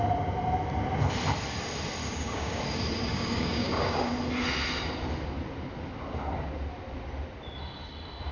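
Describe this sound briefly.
An electric train pulls away from the platform, its motor whine rising in pitch as it accelerates over a rolling rumble.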